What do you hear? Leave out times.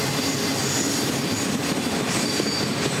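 Auto-rack freight cars rolling past on steel rails: a steady, loud noise of wheels on track, with brief faint high wheel squeals now and then.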